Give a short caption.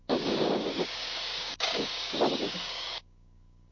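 Aircraft VHF radio heard through the intercom audio feed: four short bursts of hissy, static-laden transmission, each switching on and off abruptly, with no clear words. Between the bursts a faint steady hum and thin tone remain.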